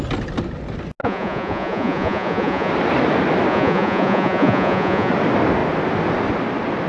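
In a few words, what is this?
ocean waves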